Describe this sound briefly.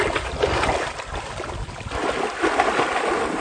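Water splashing in uneven surges as a person wades quickly through shallow river water, over a low rumble of wind on the microphone.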